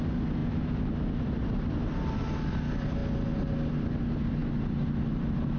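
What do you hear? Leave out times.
Harley-Davidson Street Glide's V-twin engine running at road speed under a steady rush of wind noise.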